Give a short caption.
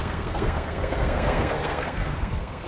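Wind on the microphone over small waves washing against shoreline rocks, a steady noise.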